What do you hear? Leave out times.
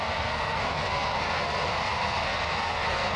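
A 711-series electric multiple unit passing close by.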